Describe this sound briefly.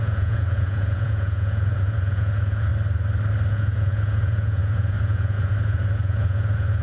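Kitfox IV floatplane's engine and propeller running steadily in cruise flight: a loud, even drone with a strong low hum that does not change.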